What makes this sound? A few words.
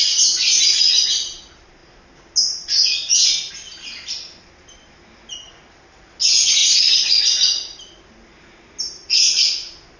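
bird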